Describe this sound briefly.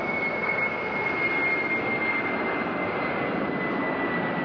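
Boeing 747-400 freighter climbing out after takeoff: the steady roar of its four jet engines, with a high whine that slowly falls in pitch.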